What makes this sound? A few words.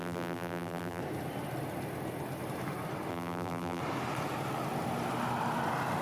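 ship engine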